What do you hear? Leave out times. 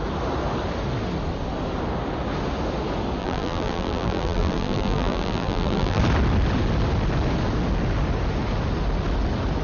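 Space shuttle launch roar: the rocket engines give a loud, steady rumble.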